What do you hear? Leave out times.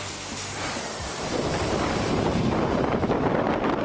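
Jet airliner passing low overhead on landing approach.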